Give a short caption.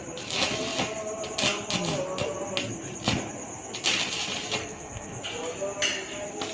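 Stick arc welding with an RD 260 welder set at 80 amps: the arc crackles and sputters in irregular bursts as joints in a steel frame are welded.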